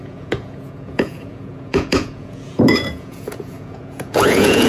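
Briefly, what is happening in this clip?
A spatula scraping and tapping in a bowl of flour and egg.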